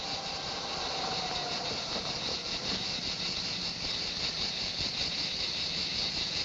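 Cicadas buzzing steadily and high in summer pine scrub, with a faint car engine underneath as the car drives up a dirt track.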